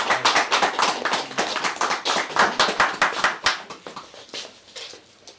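A small group of people clapping: a burst of applause that thins out and stops about four seconds in.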